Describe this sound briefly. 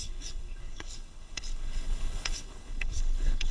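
Chalk tapping and scratching on a slate chalkboard.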